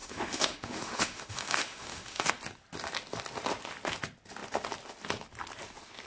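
White plastic bubble mailer crinkling and rustling in the hands as it is gripped and worked open, an uneven run of crackles throughout.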